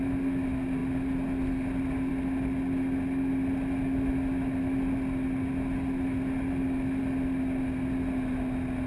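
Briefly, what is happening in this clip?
Personal watercraft engine running steadily at cruising speed, a continuous drone.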